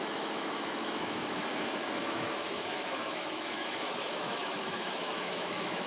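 Steady mechanical drone with a hiss over it.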